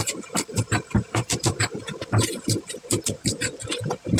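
Cleaver chopping pak choy on a plastic cutting board: a quick, irregular run of sharp knife taps against the board, several a second.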